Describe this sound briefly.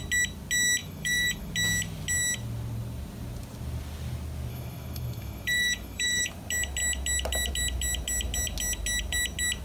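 Kaiweets HT206D clamp meter's non-contact voltage alert beeping as it senses mains voltage.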